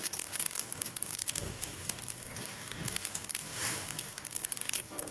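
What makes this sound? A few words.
dog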